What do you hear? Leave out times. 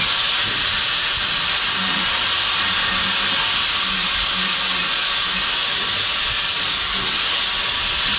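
A few sharp knocks.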